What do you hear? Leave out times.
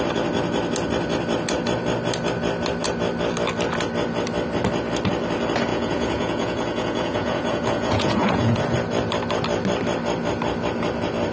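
Scattered light clicks and scratches of a plastic Chevrolet Camaro SS toy car being handled and moved on a surface, over a steady faint hum.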